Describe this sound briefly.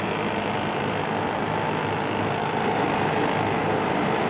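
Steady, loud outdoor background din without distinct events.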